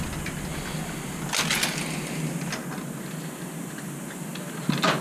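Two short sharp clicks of hand tools on electrical wire, about one and a half seconds in and again near the end, over a faint steady low hum.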